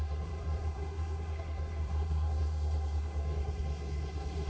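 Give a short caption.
Train air horn sounding one long blast.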